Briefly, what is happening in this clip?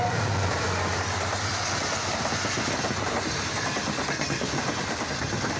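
Passenger express hauled by a diesel locomotive, approaching and passing at speed. A steady low hum comes first.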